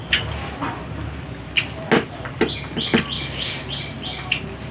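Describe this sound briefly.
Soft scattered clicks and smacks of a man eating rice by hand.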